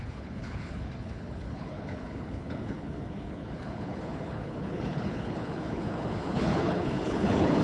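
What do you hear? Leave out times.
Siemens-propulsion R160 New York City subway trains pulling into the station.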